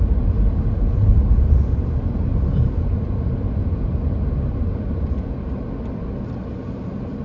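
Car driving, heard from inside the cabin: a steady low rumble of tyres and engine that eases off over the last few seconds.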